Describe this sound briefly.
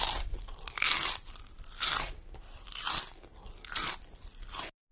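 Crunchy food being bitten and chewed close to the microphone: a long loud crunch.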